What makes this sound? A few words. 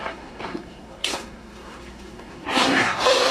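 nose blowing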